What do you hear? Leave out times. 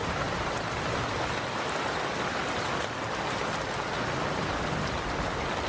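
Steady rain falling on garden plants and soil, an even hiss that starts and stops abruptly.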